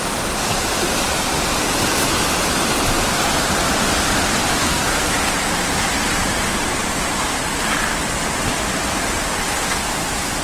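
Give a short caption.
Steady wind noise rushing on the microphone.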